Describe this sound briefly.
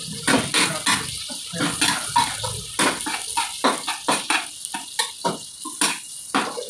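Metal spatula scraping and clinking against an aluminium wok while stirring onions and garlic frying in oil.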